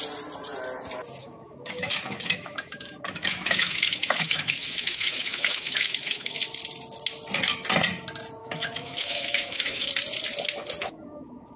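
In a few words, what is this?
running water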